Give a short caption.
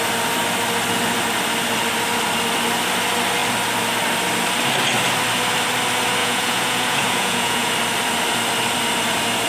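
Massey Ferguson 375 tractor's diesel engine running steadily while it drives a tractor-mounted backhoe digging soil.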